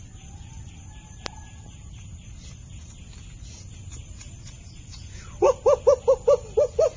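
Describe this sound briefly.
Steady high insect drone of the forest.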